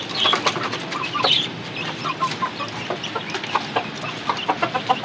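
Chickens clucking and chicks cheeping, with many short taps and rustles from grain being scattered on a concrete floor.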